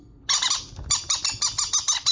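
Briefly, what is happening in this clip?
Baby green-cheeked conure chicks giving harsh, high begging squawks while being syringe-fed: short separate calls.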